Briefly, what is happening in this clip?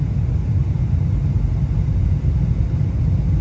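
Steady low rumble of an airliner in flight, heard from inside the cabin, with a faint steady hum over it.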